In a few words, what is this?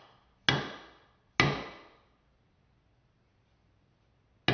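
axe handle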